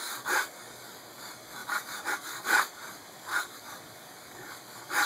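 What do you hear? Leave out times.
Ballpoint pen stroking across paper.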